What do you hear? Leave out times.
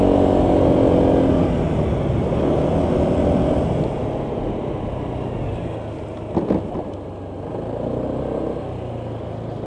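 Honda PCX 125 scooter's single-cylinder four-stroke engine under way, its note rising and falling several times as the rider accelerates and eases off, over a steady low wind rumble on the microphone.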